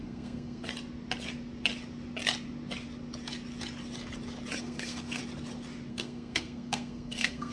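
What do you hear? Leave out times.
Metal wire whisk stirring dry flour mixture in a plastic mixing bowl.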